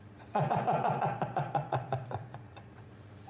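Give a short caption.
African grey parrot imitating human laughter: three bouts of rapid, rhythmic 'ha-ha-ha', each trailing off.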